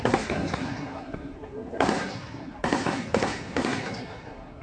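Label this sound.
police siren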